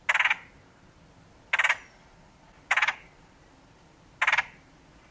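Red-headed woodpecker's rattle call: five short, harsh churring notes repeated about every one and a half seconds.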